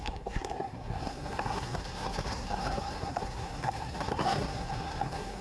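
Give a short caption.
Snowboard sliding over fresh snow, with wind buffeting the helmet camera's microphone: a steady rumbling hiss with a thin steady tone running through it.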